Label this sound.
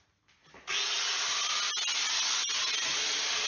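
angle grinder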